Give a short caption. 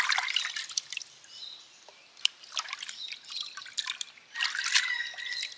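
Hands swishing and rubbing skinned frogs in a coconut-shell bowl of water to wash them.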